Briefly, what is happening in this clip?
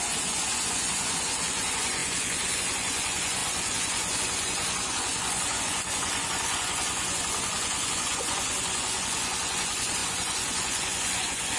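Stationary diesel engine running steadily, driving a large band saw as it cuts palm-tree wood.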